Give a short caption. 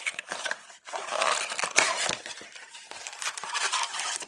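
Blaster boxes and packs of baseball cards being ripped open by hand: tearing and crinkling of packaging in two long stretches, with short rustles and clicks between and after.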